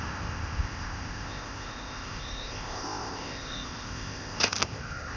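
Wind rumbling on the microphone while the small electric pusher-prop RC plane comes in to land. Its motor and propeller give a faint whine that rises and falls in the middle. A sharp click comes near the end.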